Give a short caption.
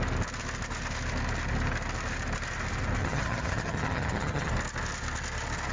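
Homemade cement mixer running, its drum driven by a hydraulic motor through a roller chain: a steady, unbroken machine hum with a constant rushing noise over it.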